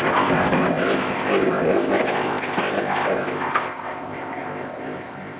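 Jet noise from a Saab Gripen C fighter's single Volvo RM12 turbofan engine in flight. The sound is loud and dense, and grows duller as its top end fades, dropping in level about four seconds in.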